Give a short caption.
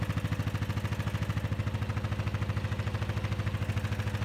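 Multi-needle chainstitch quilting machine running at speed, its control panel set at 800 rpm: a steady, fast, even mechanical rhythm over a low hum as the rows of needles stitch through the quilt.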